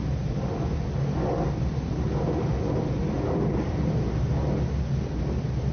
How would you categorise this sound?
Sound effects > Vehicles